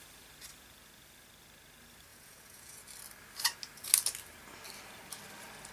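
Small craft scissors snipping paper: two short, sharp snips about half a second apart, a little under three and a half seconds in.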